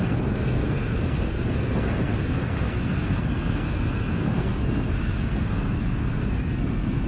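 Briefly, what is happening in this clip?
BMW E30 drift car with an M20 inline-six, driven at speed on track and heard through a GoPro mounted outside on the car. Engine and wind noise blend into a steady, loud rushing sound with no clear pitch.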